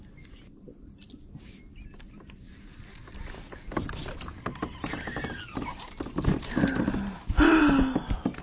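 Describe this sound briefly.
Someone shifting about in a plastic sit-on-top kayak: scattered knocks, clunks and rustles against the hull.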